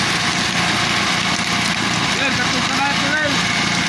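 Fishing boat's engine running steadily under a wash of noise, with voices talking partway through.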